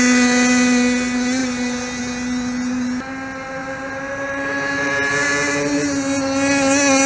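HPI Savage XL Octane RC monster truck's small gasoline two-stroke engine running at high, nearly steady revs as the truck cruises. The whine fades a little after a second or two and grows louder again near the end.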